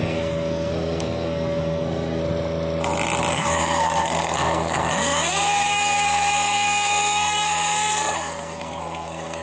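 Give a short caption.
Two-stroke chainsaw cutting tree limbs.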